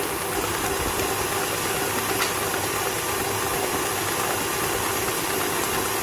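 KitchenAid Artisan stand mixer running at a steady speed, its beater whipping French buttercream toward a fluffy white stage: an even motor hum with hiss.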